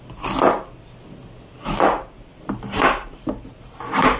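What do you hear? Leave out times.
Kitchen knife cutting through a peeled gourd, each cut ending in a sharp tap of the blade on the cutting board.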